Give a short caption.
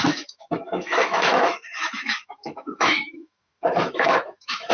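Irregular knocks and clatter of craft paint bottles and supplies being picked up and set down on a worktable while someone looks for a paint colour.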